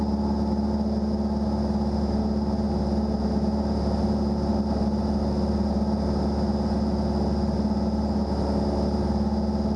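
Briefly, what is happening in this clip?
Single-engine light airplane's piston engine and propeller running steadily in level cruise, a constant low hum that does not change in pitch or loudness.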